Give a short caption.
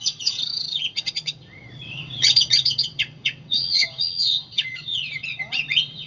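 Oriental magpie-robin singing hard in its aggressive fighting mode, phrase after phrase of varied whistles, trills and chirps with short pauses between, pouring out its full repertoire.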